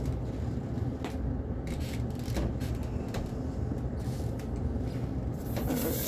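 Umarex T4E HDR-50 fired empty to vent its remaining air: a sharp burst of escaping air, just under a second long with two peaks, comes near the end. Before it, a few faint clicks of handling over a steady low hum.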